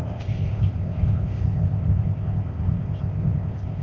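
A steady low hum, with a few faint soft rustles of a round brush drawn through hair.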